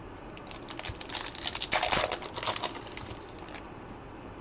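Trading cards and foil packs being handled by hand: a flurry of crisp papery flicks and rustles, loudest about two seconds in, then fading out.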